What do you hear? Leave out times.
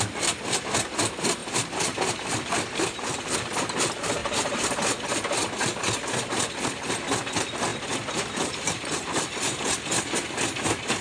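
Jaw crusher running and crushing rock, its moving jaw working against the ribbed fixed jaw plate in a fast, even pulse as stones break in the chamber.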